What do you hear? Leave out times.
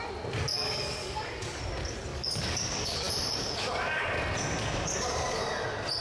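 Indoor futsal being played in an echoing sports hall: players shouting to each other, the ball being kicked and bouncing on the hard floor, and short high squeaks of shoes.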